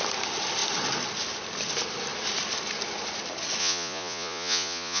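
Dry grass and twigs rustling and crackling, with many scattered light ticks and no steady tone.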